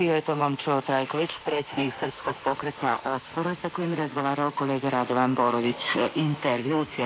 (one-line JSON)
{"title": "Radio under sanctions Belgrade, Serbia", "date": "1999-06-25 20:00:00", "description": "archive recording, from a trip to Belgrade in 1999", "latitude": "44.80", "longitude": "20.49", "altitude": "140", "timezone": "Europe/Belgrade"}